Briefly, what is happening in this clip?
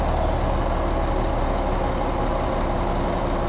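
Caterpillar 3306 inline-six diesel engine running steadily, with an even, unchanging note.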